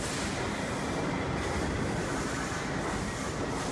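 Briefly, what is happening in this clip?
New York subway R62A train pulling into an underground station: a steady rumble of steel wheels on rail with repeated clatter as the cars pass.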